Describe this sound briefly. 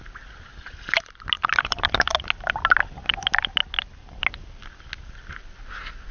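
Creek water sloshing and gurgling around a camera at and just below the surface as a hand net is swept through.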